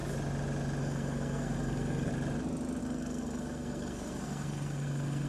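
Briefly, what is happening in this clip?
Bus engine heard from inside the saloon, running with a burst exhaust.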